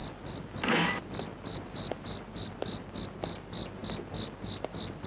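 Crickets chirping in an even rhythm of about three chirps a second, as a night ambience. A short, louder sound comes about half a second in.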